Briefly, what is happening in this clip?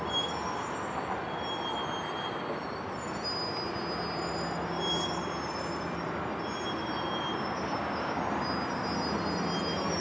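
Freight cars rolling past, with steady rail rumble and wheel flanges squealing in short high-pitched tones.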